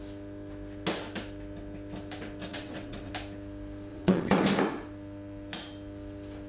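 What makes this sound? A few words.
welder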